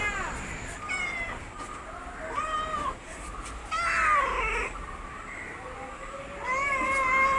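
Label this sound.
cat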